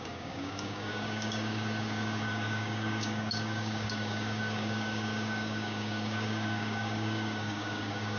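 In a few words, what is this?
wrench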